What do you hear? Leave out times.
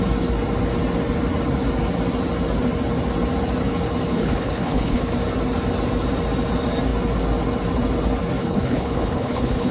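Electric bench polishing machine running with a steady hum, while the machi (the step where blade meets tang) of a deba kitchen knife is held against its spinning wheel and polished.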